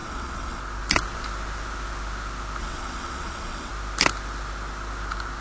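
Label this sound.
computer mouse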